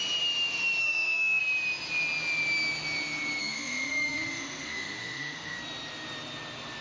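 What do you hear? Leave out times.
US Air Force generator set spinning down: a high whine falling steadily in pitch over a loud rushing noise, fading slowly as the unit winds down.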